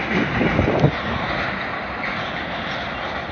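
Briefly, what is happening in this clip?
Freight train's wagons rolling along the rails: a steady rumble and rattle.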